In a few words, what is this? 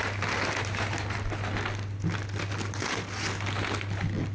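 wrapping paper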